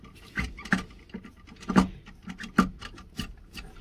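Small plastic clicks and taps from a Fluidmaster universal toilet handle's lever being pushed on and fitted inside the tank: irregular clicks, a few a second.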